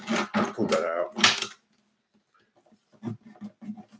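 Hands working on an acoustic guitar's body while the piezo pickup lead is fed through a drilled hole. A few brief vocal noises and scrapes come first, then about a second of silence, then a run of quick soft taps and clicks with a dull thud or two from the guitar body.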